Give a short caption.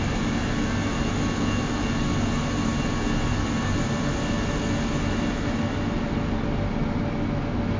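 Ultrasonic cleaning tank running, a steady hiss with faint hum tones from the agitated water.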